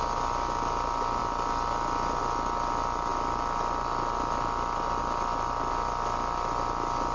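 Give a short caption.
Outdoor air-conditioning condensing unit running steadily: compressor and condenser fan giving a low hum with a steady high whine over it.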